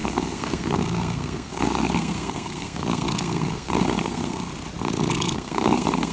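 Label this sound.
cat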